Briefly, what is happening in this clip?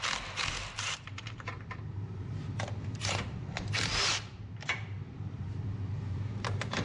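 Cordless impact driver with a socket running in short bursts on truck battery terminal nuts, with clicks and knocks of the tool against the terminals, over a steady low hum.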